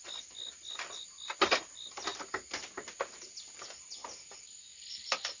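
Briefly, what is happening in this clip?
Insects chirping outdoors.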